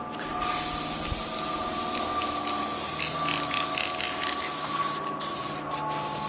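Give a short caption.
Aerosol spray paint can spraying.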